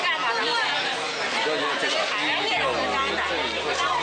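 Several people talking at once, loud overlapping chatter; a low steady hum joins about three seconds in.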